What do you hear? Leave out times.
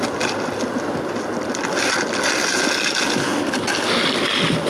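Plastic food packaging crinkling and nylon snowwear rustling as packets and clamshell containers are handled and set down one by one on snow.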